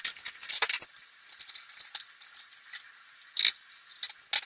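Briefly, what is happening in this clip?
Scattered light clinks and clatters of kitchen crockery and utensils being handled on a countertop, with short quiet gaps between them.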